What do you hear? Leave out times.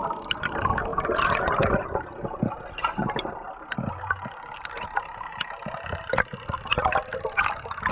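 A diver's breathing heard underwater.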